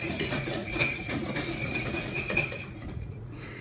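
Wire whisk beating miso dressing in a glass bowl, its tines clicking rapidly against the glass; the whisking stops about three seconds in.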